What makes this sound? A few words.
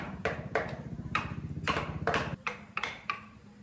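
striking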